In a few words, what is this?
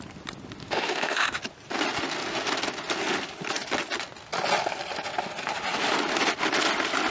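plastic bag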